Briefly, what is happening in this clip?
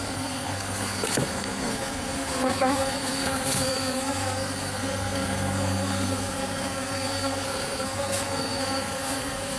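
Honey bees buzzing around an opened hive, a steady hum.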